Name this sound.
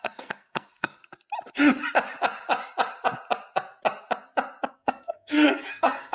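laughter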